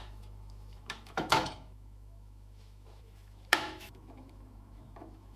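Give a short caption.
A desktop PC's steel case being taken apart by hand: a screwdriver turning case screws and irregular metal clicks, clinks and knocks as parts are handled and lifted out, some in quick runs.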